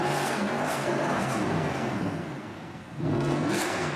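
Mercedes-Benz SLS AMG's 6.2-litre V8 being revved in a string of short blips, easing off, then one bigger rev about three seconds in, echoing in an underground car park.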